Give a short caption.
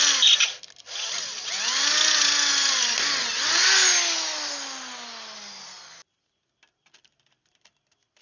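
Handheld electric drill whining as its bit bores into a steel bar, the motor pitch rising and falling as the trigger is squeezed and eased.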